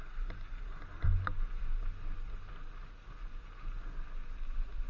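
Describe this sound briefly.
Inmotion V8 electric unicycle being ridden along a path: a steady rumble and hiss of tyre and air noise on the microphone.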